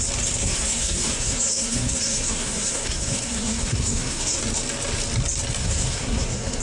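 Cracked cacao nibs and husk trickling from a stainless steel bowl onto the sloped board chute of a DIY cacao winnowing machine, a steady fine patter over the constant hum and air rush of its 4-inch blower fan. The trickle stops near the end.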